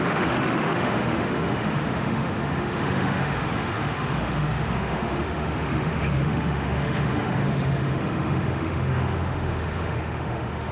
Cl., Bogotá, Colombia - Paisaje Urbano
Trafico de carros por una avenida principal, se logra escuchar el pasar de carros, motos y camiones, además de percibir los sonidos de frenos y pitos